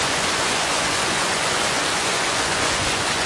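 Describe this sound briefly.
Steady heavy rain pouring down on forest leaves and trees, an even, unbroken hiss.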